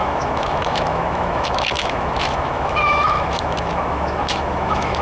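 Nylon webbing strap and plastic buckle being handled and cinched tight around a tree trunk: scattered light clicks and rustles. About halfway through a bird gives a short call.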